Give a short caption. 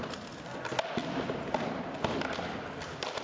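Armoured fighters' rattan swords and wooden shields clattering together and against armour: a string of sharp knocks and thuds.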